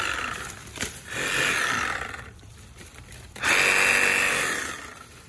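Small cordless one-handed pruning chainsaw cutting through bramble and briar stems in three bursts, the last the longest and loudest, with the motor whining under load.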